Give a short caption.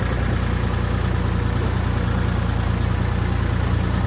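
Farm tractor engine running at a steady low speed, a constant low drone while the tractor is driven slowly along the track.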